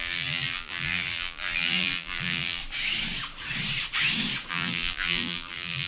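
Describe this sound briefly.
Sticky lint roller rolled back and forth over a cloth table covering, its adhesive sheet crackling as it peels off the fabric.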